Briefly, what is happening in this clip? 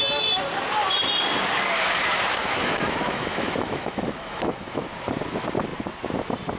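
Busy town-street traffic heard from inside a moving vehicle: engines and road noise.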